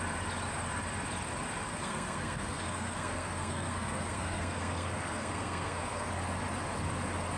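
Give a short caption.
Diesel locomotive of a two-car passenger train, an F40PH-2, running as the train pulls away: a steady low drone that fades slightly. A steady high-pitched insect whine runs over it.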